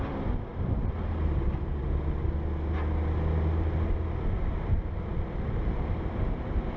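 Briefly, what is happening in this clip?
Dump truck's diesel engine running as it drives along a highway, with road and wind noise over a camera mounted outside on the truck; the engine note shifts now and then.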